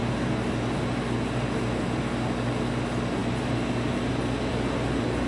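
Portable air conditioner running steadily: a constant hum with an even rush of air.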